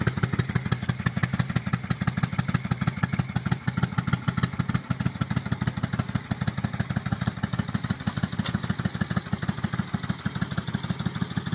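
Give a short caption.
Moto Guzzi V50's air-cooled 90-degree V-twin idling with an even, pulsing beat.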